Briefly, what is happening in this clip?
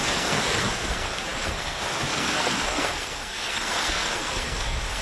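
Wind buffeting the microphone in gusts over the wash of water around a boat under way.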